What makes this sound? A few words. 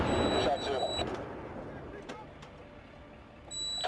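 blast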